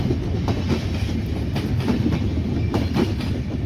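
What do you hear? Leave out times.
Bangladesh Railway intercity passenger coaches passing close by in a steady loud rumble, their wheels clattering rapidly and repeatedly over the rail joints.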